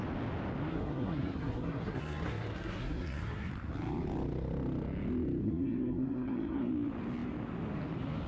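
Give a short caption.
Motocross bike engine heard on board at racing speed, the revs rising and falling again and again with the throttle over the track.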